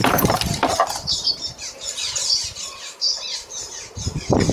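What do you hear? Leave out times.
Aviary finches calling with many short, high chirps throughout.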